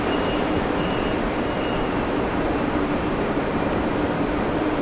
Frankfurt (Main) Hauptbahnhof, Gleis - Gleis 21 Train to Bruessels does not drive
This is the third recording of the 21st of March 2020, the people were already told only to leave the house in urgent cases. Train connections to Amsterdam, Paris and Brussels were interrupted because of the spreading of the corona virus. Thus the anouncment is audible that the train at 12:29 is cancelled. The recording is made on the platform where the train should have left on this quiet friday...
Hessen, Deutschland, 21 March, ~12:00